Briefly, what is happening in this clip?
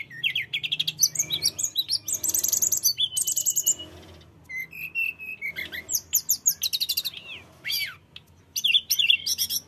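Hill blue flycatcher singing in quick bursts of high, varied whistles and rapid trills, with short pauses between phrases.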